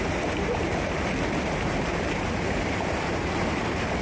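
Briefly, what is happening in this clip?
Fast-flowing river rushing over rocks and small rapids: a steady, loud rush of water.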